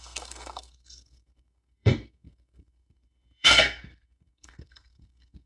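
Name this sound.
pouring water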